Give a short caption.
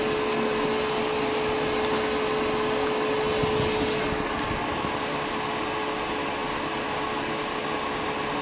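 Steady electric fan whir with a constant hum, from a fume extractor and the Elegoo Mars resin printer's cooling fan running as a print begins.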